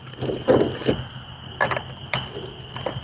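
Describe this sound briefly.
Hatsan Bulltac semi-automatic shotgun being loaded and handled, with a run of sharp metallic clicks and clacks as shells go in and the action works.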